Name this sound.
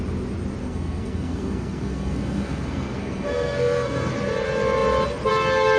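vehicle horn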